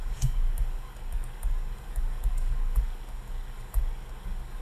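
Stylus tapping and scratching on a tablet screen during handwriting: an irregular run of soft knocks and clicks.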